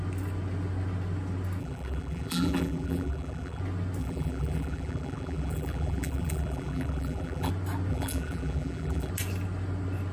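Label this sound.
hookah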